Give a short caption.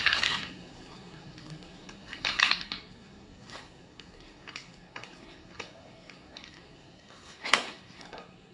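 Cardboard phone-box packaging being handled.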